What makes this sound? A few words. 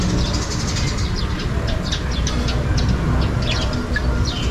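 rooster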